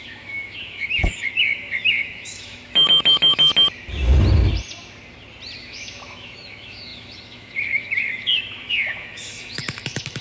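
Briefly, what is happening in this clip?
Birds chirping and twittering throughout.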